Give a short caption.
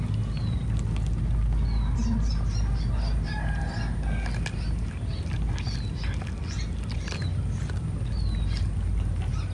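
Cats chewing and tearing at a raw chicken carcass, with scattered crunching clicks, over a low rumble.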